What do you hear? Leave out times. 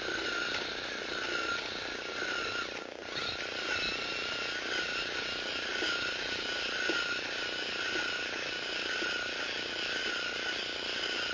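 Small electric motor and plastic gear train of a Lego Technic eight-legged walking robot running, a steady high whine that wavers slightly in pitch.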